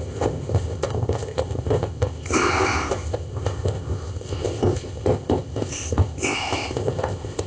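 Screwdriver turning the adjuster of a hot water cylinder's thermostat, giving scattered small clicks and scrapes as the stat is turned up, over a steady low hum.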